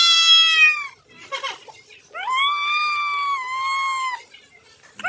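A tabby cat giving three long, drawn-out meows, each held at a steady high pitch. The middle one lasts about two seconds.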